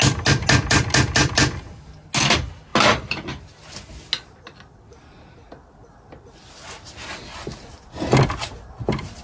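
Small hammer tapping a screwdriver set in a rusted screw on a cast-iron vaporiser, about eight quick, sharp metallic taps in under two seconds, then two heavier knocks, to shock the screw loose. Fainter knocks and scraping of tools on the part follow, with a short louder stretch near the end.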